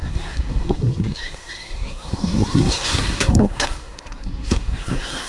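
Arrma Kraton RC truck's brushless electric motor whining and rising in pitch as it accelerates, over an irregular low rumble. Near the middle come a few sharp knocks of the truck landing and tumbling on dirt and gravel.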